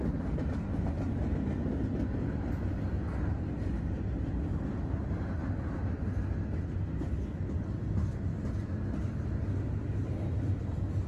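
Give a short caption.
Cars of a mixed freight train, covered hoppers and tank cars, rolling steadily past at close range: a continuous rumble of steel wheels on rail.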